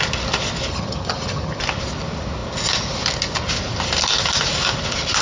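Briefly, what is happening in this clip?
Paper crackling and rustling as hands fold and crease an origami model, in quick clusters of sharp crackles.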